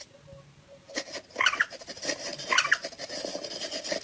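Tablet cat game playing its mouse squeak, a short squeaky call repeating at a regular interval of a little over a second, with light taps and scratches of kitten paws on the screen.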